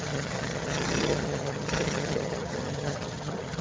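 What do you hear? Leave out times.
Engine of a small off-road vehicle running steadily as it rides across a field.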